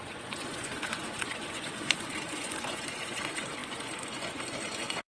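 Wet rice and water pouring from a clay pot into a woven bamboo basket, against a steady rush of running stream water, with small clicks and one sharper click about two seconds in. The sound breaks off abruptly near the end.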